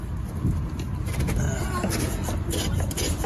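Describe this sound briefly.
Scattered clicks and light knocks of hands handling the plastic fuel pump fittings in the tank opening, over a steady low rumble.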